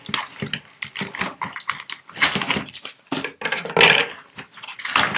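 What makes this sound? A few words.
cardboard packaging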